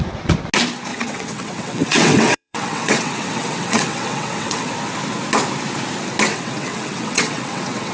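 A few knocks, then a springboard diving board knocking in a steady rhythm, about once a second, six times, as someone bounces on its end.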